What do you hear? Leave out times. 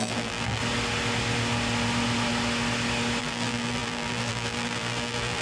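Steady mechanical hum in a small workshop.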